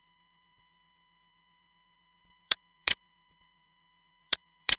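Computer mouse clicks: four sharp clicks in two quick pairs, about two and a half and four and a half seconds in.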